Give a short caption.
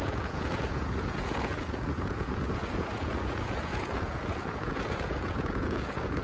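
Car driving.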